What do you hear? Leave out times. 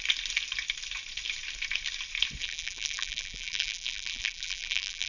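Underwater crackle of snapping shrimp on a rocky reef: a dense, steady crackling of countless tiny clicks.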